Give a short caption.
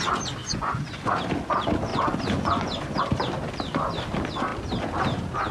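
Farmyard chickens clucking.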